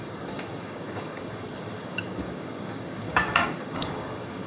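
Fingers working rice and curry on plates, with light clicks against the plates and two sharper clinks close together about three and a half seconds in.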